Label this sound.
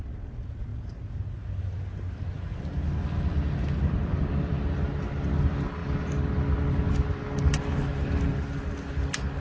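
pellet magazine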